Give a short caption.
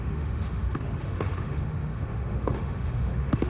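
Tennis ball pops off strings and bounces on a hard court during a rally.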